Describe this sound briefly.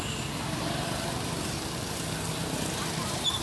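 Steady low rumble of street traffic around an outdoor food stall.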